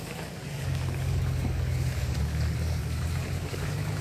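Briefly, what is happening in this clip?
Lexus LX450's 4.5-litre straight-six engine working at low revs as the truck crawls over granite slab.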